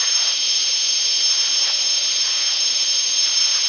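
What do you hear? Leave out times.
Electric heat gun running: a steady rush of blown air with a high motor whine.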